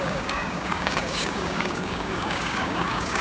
Aachener Weiher Köln
11.01.2009 15:00 Aachener Weiher: Eis, Schlittschuhläufer / little pond, ice, skater
11 January 2009